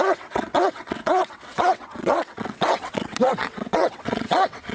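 Large dog barking repeatedly at a training bite sleeve, about two sharp barks a second without a break.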